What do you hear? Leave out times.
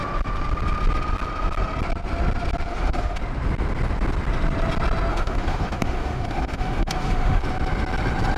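Electric bike's stock Tuttio hub motor, driven by a Far Driver controller at about double its rated continuous power, whining at speed under heavy wind rush on the microphone.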